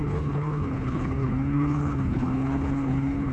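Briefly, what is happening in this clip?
Polaris Switchback Assault 850 snowmobile's two-stroke engine running at speed, holding a steady note most of the time.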